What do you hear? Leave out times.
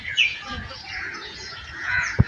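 Birds chirping and calling outdoors, a busy run of short high notes with harsher calls mixed in, and a few sharp ticks now and then.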